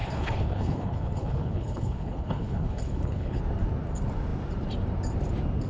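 Outdoor city ambience with a steady low rumble, and light, irregular clicks and jingles from walking with a camera hanging on its strap.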